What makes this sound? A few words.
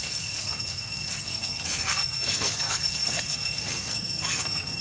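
insect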